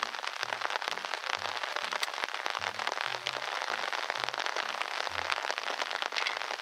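Heavy rain pouring down: a dense, steady hiss with many sharp drop hits close by.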